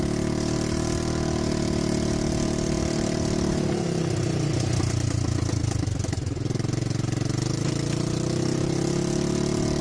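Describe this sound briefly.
ATV engine running as it drives along a gravel trail, its pitch falling and rising with the throttle several times, under a steady hiss.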